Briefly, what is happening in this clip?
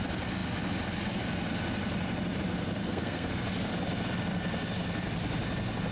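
Boeing CH-47F Chinook taxiing with both tandem rotors turning: a steady, rapid rotor chop under the high-pitched whine of its two Lycoming T55 turboshaft engines.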